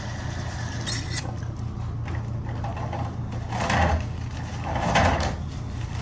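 A steady low hum with a short, high squeak about a second in, then soft rustling and shuffling from someone moving close by.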